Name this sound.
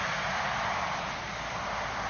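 background noise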